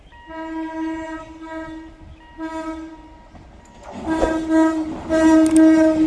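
ICF-built EMU local train sounding its horn as it approaches. The horn gives several separate blasts, then is held almost unbroken from about four seconds in, as the rumble and wheel clatter of the oncoming train grow loud.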